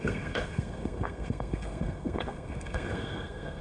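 A man chewing a bite of soft gingerbread cake, with faint, scattered mouth clicks.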